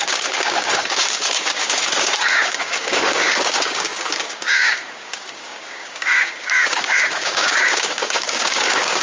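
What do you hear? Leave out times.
A flock of pigeons in a wire aviary, with wing flaps and rustling throughout.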